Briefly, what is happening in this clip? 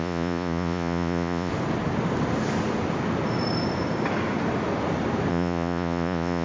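Steady low background rumble with a hiss, even throughout, like distant traffic.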